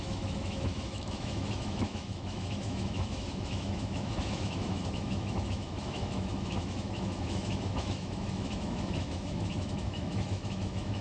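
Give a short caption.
Inside the cab of a Czech class 754 diesel locomotive under way: the diesel engine runs with a steady low drone under the noise of the wheels on the track.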